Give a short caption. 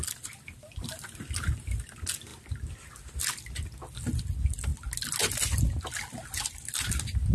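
Sea water sloshing against the hull of a small wooden outrigger boat, with irregular small splashes and drips as a wet handline is pulled in by hand.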